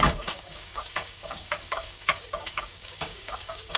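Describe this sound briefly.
Sliced food frying faintly in a nonstick frying pan on a gas stove.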